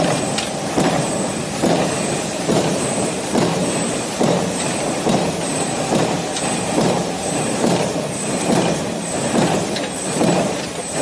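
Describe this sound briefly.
Mechanical power presses stamping cabinet-hinge parts from sheet metal in a progressive die.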